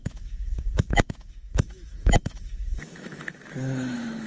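Shotgun firing four shots in quick succession over about two and a half seconds.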